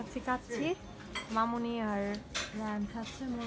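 Plates and cutlery clinking at a dining table, with several sharp clinks, the loudest about two and a half seconds in. A voice talks over them.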